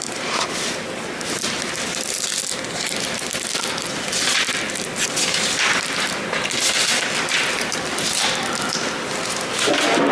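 Paper rustling and crinkling in short, irregular bursts as sheets of collage paper are handled and brushed with paint, with a louder rustle near the end.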